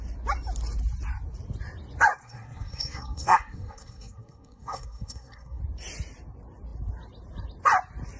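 A dog on a leash giving about six short, sharp barks and yips spaced a second or more apart, over a steady low rumble.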